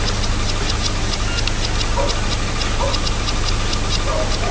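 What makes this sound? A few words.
ticking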